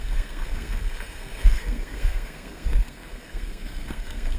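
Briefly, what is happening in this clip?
Uneven low rumble with irregular thumps: river water swirling around a wading angler's legs and wind buffeting the camera microphone.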